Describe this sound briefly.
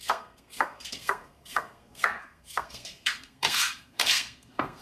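A chef's knife dicing onion on a wooden cutting board.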